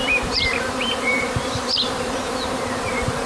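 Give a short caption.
Steady, dense buzzing of a large honey bee swarm massed on and around a hive as the bees move inside.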